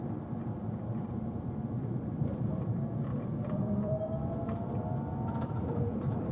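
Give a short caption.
Nagasaki Electric Tramway 3000-series tram running on street track, heard from inside the car: a steady rumble with occasional sharp clicks.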